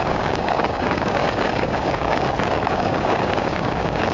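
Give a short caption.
Steady rushing noise of a bicycle being ridden along a road, its tyre on the tarmac and wind on the microphone.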